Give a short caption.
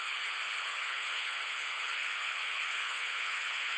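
A steady, even hiss with no change in level.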